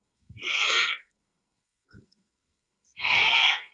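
A woman's two forceful, audible yoga breaths, each under a second long and about two and a half seconds apart, paced with a seated forward-and-back flexing of the upper spine.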